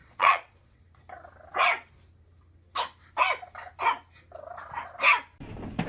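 A puppy barking in short, high-pitched yips, about nine of them at uneven spacing, some in quick pairs. About five and a half seconds in, a louder jumble of noise with clatter takes over.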